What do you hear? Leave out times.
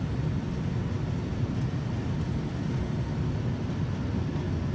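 Air-conditioning equipment running with a steady low rumble and air rush.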